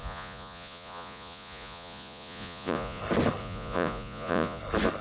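Petrol pressure washer's water jet blasting dirt off a wooden boat's cabin roof: a loud, steady hiss with a faint low hum beneath. In the second half, a person's voice cuts in several times in short bursts.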